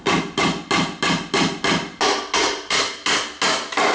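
Claw hammer striking a 2x4 wooden frame in a steady run of about a dozen even blows, roughly three a second.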